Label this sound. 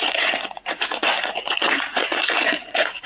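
foil wrapper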